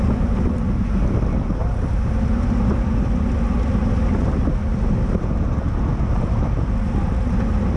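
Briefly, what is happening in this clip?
Steady wind rush and buffeting on the microphone of an action camera mounted on a road bike moving at race speed, with a low constant rumble.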